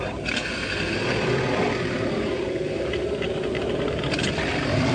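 A steady low mechanical hum, with a sharp click about half a second in and a few lighter clicks later on.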